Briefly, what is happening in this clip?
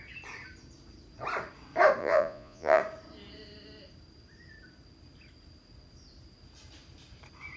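Rottweiler barking.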